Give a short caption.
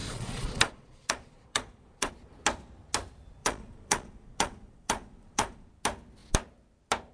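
Hammer driving nails into a wooden roof batten.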